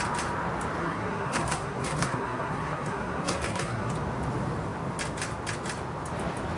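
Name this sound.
clicks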